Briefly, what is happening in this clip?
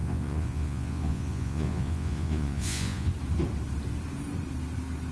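Refuse truck's diesel engine running steadily at a stop.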